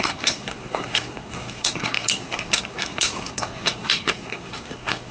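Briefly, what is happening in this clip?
Close-up eating sounds of a person chewing: many small wet mouth clicks.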